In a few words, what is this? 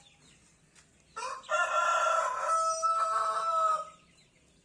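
rooster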